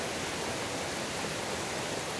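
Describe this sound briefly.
Rushing white water of a highland river cascading over a small rock fall into a pool, a steady, unbroken roar.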